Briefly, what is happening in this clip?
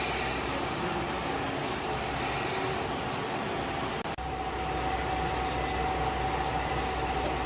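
Nagara River Railway diesel railcar running at the station.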